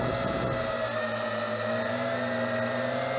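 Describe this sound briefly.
Tarantula X6 drone's motors and propellers whining steadily as it flies.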